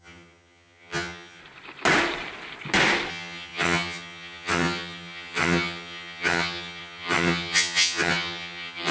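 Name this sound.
soundtrack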